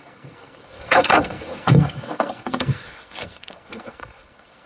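Knocks and splashes in and around a small fishing boat on the water. The loudest come as two sharp knocks about a second in and a deep thump about a second later, followed by a few smaller knocks.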